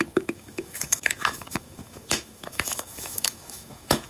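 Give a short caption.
Stick blush worked quickly against the camera: scattered taps and clicks.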